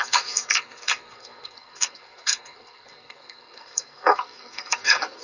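Glue stick and construction paper being handled: a string of small clicks and short paper rustles, with one sharper knock about four seconds in.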